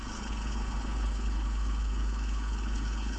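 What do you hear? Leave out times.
Walk-behind parking-lot line striper's small gasoline engine running steadily.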